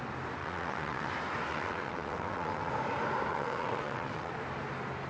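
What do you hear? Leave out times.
Steady freeway traffic noise.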